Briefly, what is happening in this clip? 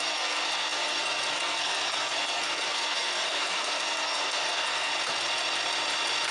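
Gamet metal lathe running with a steady whine of many even tones as the boring tool takes a light finishing cut in a connecting rod's white-metal big-end bearing, the finish coming out without chatter.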